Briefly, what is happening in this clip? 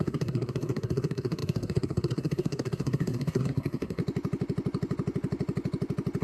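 Small boat's engine running steadily and loudly.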